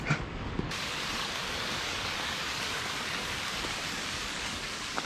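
Steady rush of flowing water from a stream swollen by heavy rain, cutting in abruptly about half a second in.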